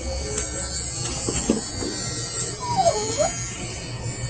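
Wahl Bravura Lithium cordless pet clipper running with a faint steady hum as it shaves a dog's belly. A short whine dips and rises about three seconds in.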